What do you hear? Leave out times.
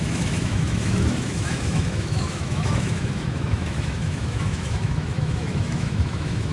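Street ambience: a steady low rumble like traffic, with indistinct background voices.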